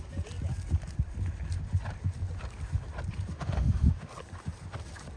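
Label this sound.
horse hooves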